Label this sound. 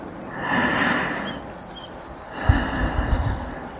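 breathing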